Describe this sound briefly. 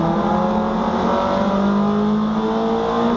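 Race car engine running hard at speed, heard from on board, its note stepping up and down several times as it shifts and comes on and off the throttle, over steady tyre and road noise.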